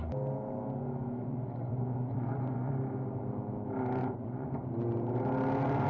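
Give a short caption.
Toyota Celica race car's 5S-FE four-cylinder engine heard from inside the cabin, running steadily at low speed.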